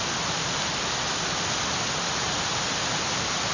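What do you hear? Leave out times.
Gentle waterfall on a small river, water pouring over the drop in a steady, even rush.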